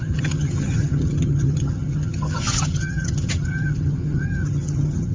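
Baby monkey giving three short, high, arched calls about halfway through, over a steady low rumble, with a brief rustle just before the calls.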